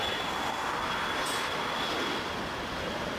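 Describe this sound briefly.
Four CFM56-5C jet engines of an Airbus A340-300 at takeoff power during the takeoff roll.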